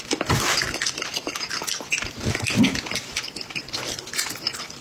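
People chewing jelly beans: a string of small mouth clicks and smacks, with a short low hum-like voice sound about halfway through.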